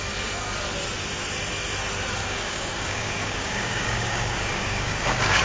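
Compressed-air paint spray gun hissing steadily as it sprays paint onto a sheet-metal washing-machine body, with the low hum of the compressor motor underneath.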